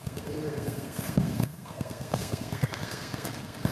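Room noise of a church congregation settling after a hymn: scattered knocks and shuffling, with one louder thump about one and a half seconds in and faint murmured voices.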